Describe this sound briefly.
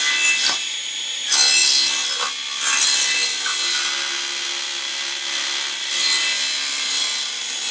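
Table saw ripping a thin triangular strip from a wooden lath.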